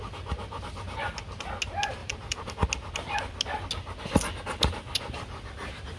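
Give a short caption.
Three-week-old Rottweiler puppy panting while held up close.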